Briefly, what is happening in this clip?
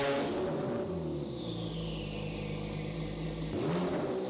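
Sports car engine running and being revved in repeated blips, the revs rising and falling several times, inside an enclosed workshop.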